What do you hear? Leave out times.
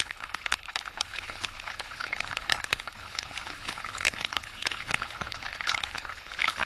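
Heavy rain striking close to the microphone in a dense, steady crackle of drops, with a low hum from the Yamaha XTZ 125 motorcycle underneath.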